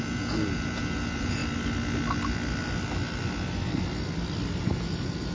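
Window-type air conditioner running, a steady mechanical drone from its compressor and fan, with two faint ticks about three and a half and four and a half seconds in.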